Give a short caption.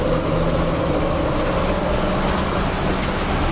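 2007 VW GTI's turbocharged 2.0-litre four-cylinder engine under hard track driving, heard from inside the cabin.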